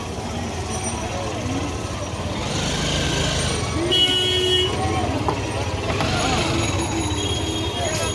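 Busy street ambience: many voices chattering over a steady traffic rumble, with a short vehicle horn toot about three and a half seconds in.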